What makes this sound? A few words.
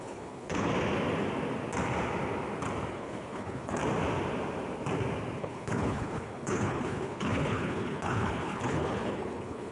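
basketball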